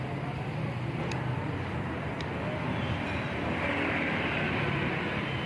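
Steady background rumble of vehicle noise, growing louder about three and a half seconds in, with two faint ticks early on; no cat yowling stands out.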